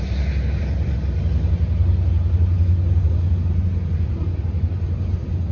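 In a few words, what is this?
freight train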